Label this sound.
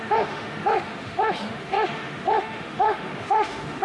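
dog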